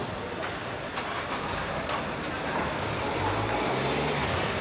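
Car engine running close by in a narrow street, its low hum swelling about three seconds in, over steady street noise. A short knock right at the start.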